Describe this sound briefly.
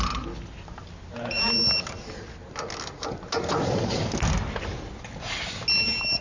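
Socket ratchet clicking in bursts as it runs nuts down onto the studs of a trailer disc-brake caliper mounting bracket.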